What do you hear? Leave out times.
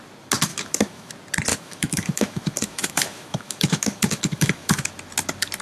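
Computer keyboard typing: irregular keystroke clicks in quick runs.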